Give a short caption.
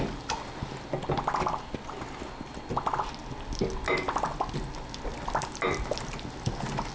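Scattered knocks and clicks as a takoyaki pan is brushed with oil.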